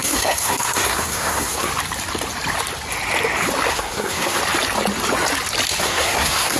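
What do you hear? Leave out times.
A shallow creek trickling over rocks, with irregular splashing as several dogs wade through the water.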